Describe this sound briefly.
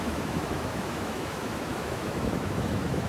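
Steady rush of a mountain river pouring over granite slabs and small cascades: an even, unbroken water noise.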